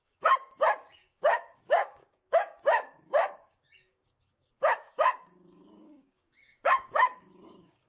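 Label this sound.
dog, owl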